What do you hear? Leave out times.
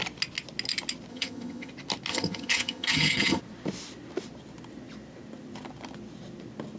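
Cardboard trading-card hobby box being opened and handled by hand: scattered taps, knocks and short scrapes of the lid and inner box.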